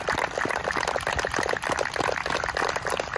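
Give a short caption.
Steady hand-clapping applause from a lined-up group of footballers and the referee: many hands clapping at once in a dense patter.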